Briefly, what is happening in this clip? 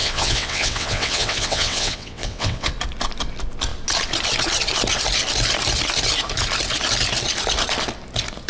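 Danish dough whisk stirring wet cake batter of eggs, sugar, melted butter and shredded zucchini in a glass bowl: continuous wet stirring and scraping, with two brief pauses.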